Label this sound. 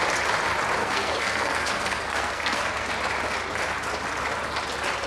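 applause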